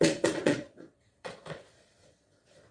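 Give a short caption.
Plastic jar and its screw-on plastic lid handled on a tabletop as the lid is fitted and pressed down.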